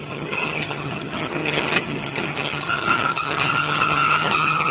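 A Chevrolet Cobalt's engine revving hard while its tyres spin and squeal on the wet road, the car pressed against another car. From about three seconds in the squeal settles into a steady high screech.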